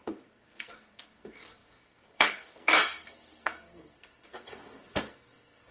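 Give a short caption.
Kitchen clatter: irregular clacks and knocks of a plastic food container and other kitchenware being handled, with a refrigerator door opened and shut.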